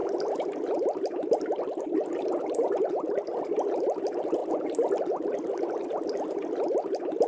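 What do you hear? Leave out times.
Steady bubbling and trickling of aquarium water, as from a filter or air stone, with an even fine crackle that does not change.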